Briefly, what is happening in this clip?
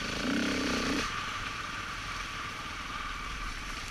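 Off-road vehicle engine running steadily while riding a rough dirt trail.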